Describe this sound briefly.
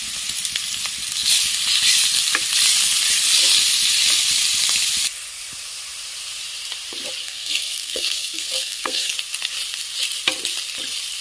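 Sliced mushrooms sizzling in hot mustard oil in a frying pan as they are stir-fried, with the spatula scraping and clicking against the pan.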